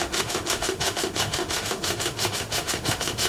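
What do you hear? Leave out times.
Plastic film-developing reel being ratcheted, its two halves twisted back and forth to wind 35mm film onto it.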